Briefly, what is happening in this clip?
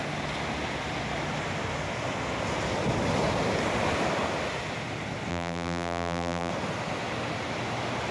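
Sea waves and wind on the microphone.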